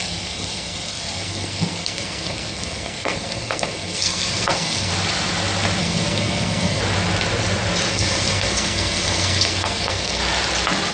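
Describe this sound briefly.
Batter-coated ivy gourd (kovakkai) pieces deep-frying in hot oil.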